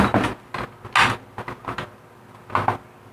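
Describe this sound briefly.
A mini sewing machine's white plastic housing is handled and pried apart by hand, giving irregular plastic knocks, clicks and creaks.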